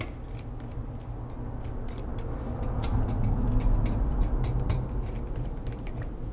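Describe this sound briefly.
Small screwdriver clicking and scraping on the screw terminals of a Mean Well power supply as a wire lead is fastened: scattered sharp light ticks over a low steady hum.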